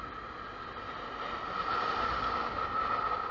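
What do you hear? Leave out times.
A long freight train hauled by ÖBB electric locomotives passing close.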